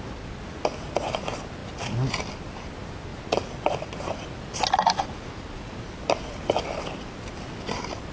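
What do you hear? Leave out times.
Soil being scraped and raked by hand in a shallow hole: scattered short scratches and crunches of dry, gravelly dirt and leaf litter.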